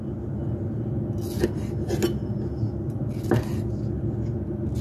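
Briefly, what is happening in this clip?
A cleaver cutting through tomatoes and knocking on a thick wooden chopping block.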